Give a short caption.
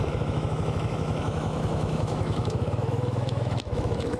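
A small engine running steadily, with a low even hum.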